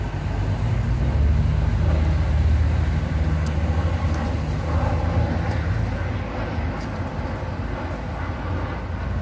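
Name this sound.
rumble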